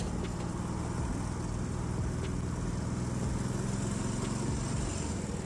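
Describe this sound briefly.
Engine of a small off-road vehicle with wide tyres running steadily while driving.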